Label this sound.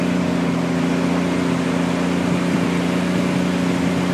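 vehicle engine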